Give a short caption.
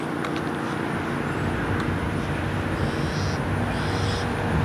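Outdoor background noise.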